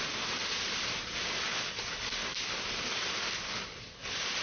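Plastic wrapping on a folding heated clothes-drying rack rustling and crinkling in several swells as the rack is handled and unfolded.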